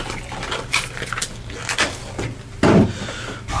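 Three sharp clicks about a second apart, with lighter taps and a brief scuff between them, from trading cards and card boxes being handled on a tabletop.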